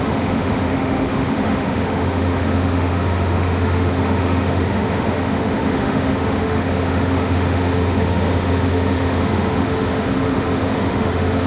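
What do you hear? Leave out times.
Steady machine hum with several held tones from a running DMS 5-axis CNC router while its spindle head slowly tilts and swivels.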